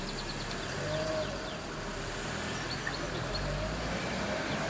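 Steady street noise with a vehicle running, and faint quick high chirps from small birds.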